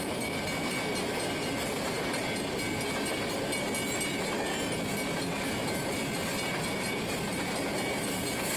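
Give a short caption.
Freight train of steel rock gondola cars rolling past close by: a loud, steady rumble of steel wheels on the rails, with a thin steady high tone over it.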